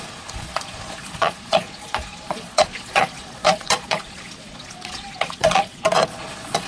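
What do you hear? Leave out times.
Udon noodles, shrimp and ham sizzling in a nonstick wok.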